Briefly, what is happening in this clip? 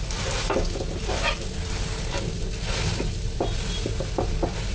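Ground urad dal paste sizzling in oil on a nonstick tawa as it is roasted until pinkish, while a metal spatula stirs it, scraping and tapping the pan in a run of sharp clicks.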